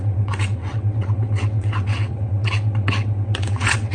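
Metal utensil scraping pulled pork in sauce out of its plastic tray, in short repeated scrapes about three a second, to get every last drop onto the fries. A steady low hum runs underneath.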